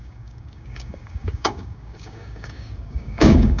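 A few faint clicks and knocks, then a Jeep Wrangler's rear swing gate slamming shut about three and a half seconds in, the loudest sound, with a short deep thud.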